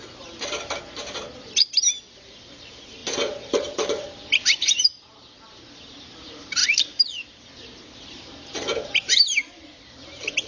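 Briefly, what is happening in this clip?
Young captive Algerian goldfinch singing.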